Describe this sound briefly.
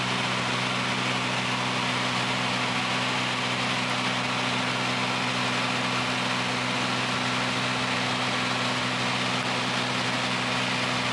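Cessna U206G's six-cylinder piston engine and propeller running steadily in flight, heard inside the cockpit as a constant low hum over a broad rushing noise.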